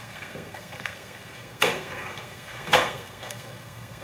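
Two sharp knocks a little over a second apart, the second the louder, from objects being handled on a lectern, over quiet room tone.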